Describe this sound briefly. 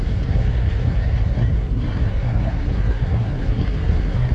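Steady wind rush over a windscreen-mounted camera on a moving BMW C 400 X scooter, with its single-cylinder engine and belt drive running underneath.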